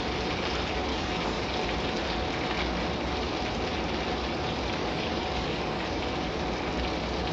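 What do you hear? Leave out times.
Food frying on a hot grill: a steady sizzle with fine crackling.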